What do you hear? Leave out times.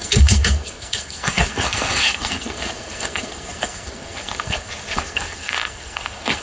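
Kitten pawing and scrabbling at a nylon backpack: faint scratchy rustles and light clicks.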